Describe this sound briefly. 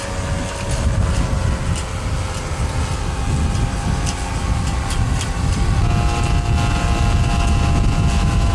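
Wind buffeting the microphone, with the steady drone of a distant motor underneath.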